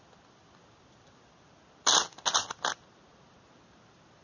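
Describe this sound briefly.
Stickerless plastic 3x3 Rubik's cube being turned by hand, its layers clicking as they snap round.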